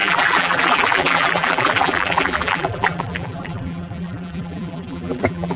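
Golf gallery applauding a holed putt, the clapping dying away over about three seconds and leaving a faint low hum.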